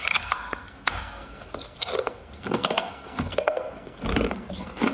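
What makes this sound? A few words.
ice chewing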